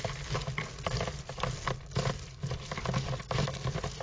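Galvanized 8 mm anchor chain rattling and clinking as it is fed into a plastic-lined box and piles onto itself, a dense run of irregular metallic clicks.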